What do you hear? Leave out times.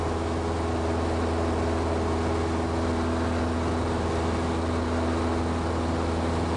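Light propeller airplane's engine and propeller droning steadily at cruise, heard from inside the cockpit, with a deep hum and a constant pitch.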